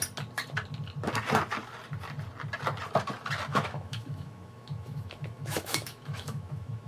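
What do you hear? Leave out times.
Small latex quick-link balloons being inflated with a hand balloon pump and tied off: a run of short, noisy pump strokes and rubber squeaks and rubbing.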